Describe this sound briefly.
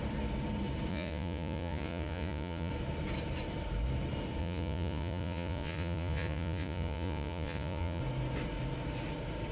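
Car cabin noise while driving: a steady low engine and road rumble, with a faint steady whine and a few light clicks.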